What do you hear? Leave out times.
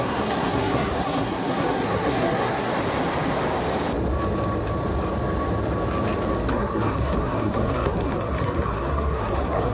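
Postojna Cave tourist train running along its track: a steady rumble of wheels on rail with a thin, steady whine.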